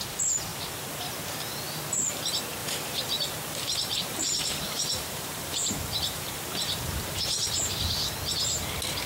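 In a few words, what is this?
bird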